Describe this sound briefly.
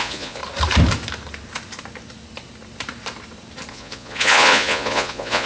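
Plastic wrapping crinkling as a new hydraulic pump regulator is unwrapped from a green plastic bag by gloved hands. The rustling comes in bursts.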